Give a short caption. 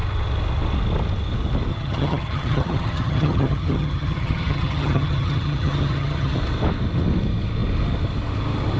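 Motorcycle riding along a dirt road, its engine running steadily under a loud, even rush of road and wind noise.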